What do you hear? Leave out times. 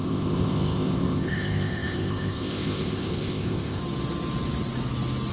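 Hydraulic scrap metal baler's power pack running with a steady hum.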